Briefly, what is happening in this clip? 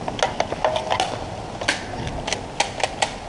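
Airsoft gun shots: a dozen or so sharp clicks and snaps fired at an irregular pace.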